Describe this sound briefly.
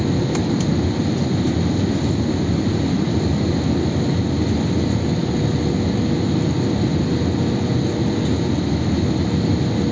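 Steady cabin noise of a jet airliner on final approach, heard from a seat over the wing: the even noise of the engines and the airflow, with a faint steady hum, unchanging throughout.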